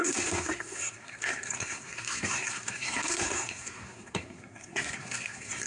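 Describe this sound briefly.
Cold water running and splashing over boiled penne pasta in a metal colander, with irregular surges as the pasta is tossed and shaken to drain.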